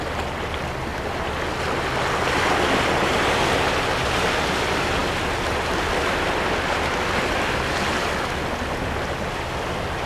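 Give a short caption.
Small sea waves washing over and draining off seaweed-covered shore rocks in a continuous wash that swells and ebbs.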